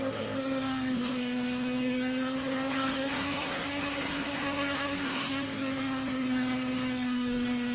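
Claas Jaguar 960 self-propelled forage harvester chopping triticale from the swath with its pick-up header: a loud, steady machine drone whose pitch sags slightly and recovers twice. A tractor runs alongside.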